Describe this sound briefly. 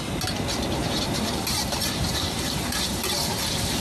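Oil sizzling in a steel wok while a long steel ladle stirs and scrapes through it, with scattered sharp metal clinks of ladle against wok.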